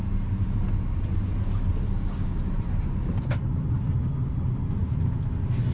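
Steady low hum inside a parked Boeing 737-800 cabin during boarding, with one short sharp click about three seconds in.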